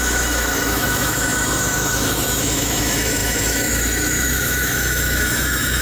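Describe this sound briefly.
A motor running steadily and loudly, with a low rumble and a constant whine.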